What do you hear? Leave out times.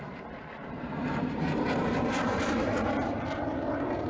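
Two aircraft flying a formation pass overhead.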